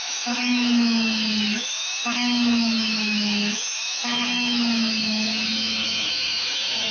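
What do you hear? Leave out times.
Small handheld electric drill running with its bit dragged along a wooden dollhouse floor, grinding a groove deep enough to sink the lighting cable.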